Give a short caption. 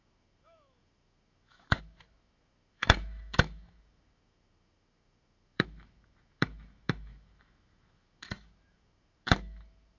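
Aerial fireworks going off.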